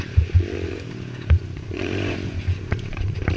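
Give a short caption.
Youth racing quad's engine revving up and down as it is ridden hard.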